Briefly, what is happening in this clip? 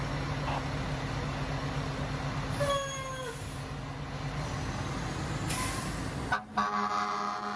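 A fire engine's diesel engine rumbles loudly as the truck pulls out.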